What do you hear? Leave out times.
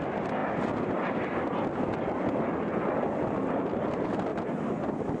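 Jet engine noise from a Red Arrows BAE Hawk T1, whose Rolls-Royce Adour turbofan is heard as the aircraft flies a smoke-trailing pass.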